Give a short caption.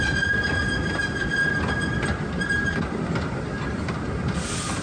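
Taipingshan forest railway train (bungbung car) running, its wheels squealing with a steady high whine over the low rumble of the cars.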